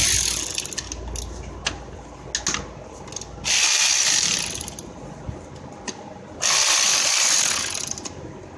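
Socket ratchet driving a 6 mm hex bit, giving three bursts of rapid ratcheting clicks about a second each, with a few single clicks between.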